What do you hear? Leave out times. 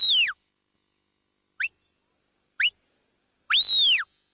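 A sheepdog handler's whistle commands to a working sheepdog: about twenty separate sharp notes with gaps between them, some quick upward flicks and others longer notes that rise and fall.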